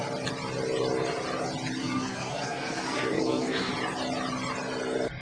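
Heavy truck engine running steadily with an even droning pitch that swells and eases slowly, as the crane tow truck hoists the load. It cuts off abruptly about five seconds in, giving way to other outdoor sound.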